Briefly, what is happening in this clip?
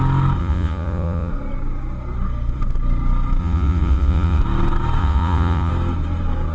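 Suzuki SV650S 650 cc V-twin engine under way, its note climbing under acceleration and dropping at gear changes or throttle lifts several times. A low rumble runs underneath.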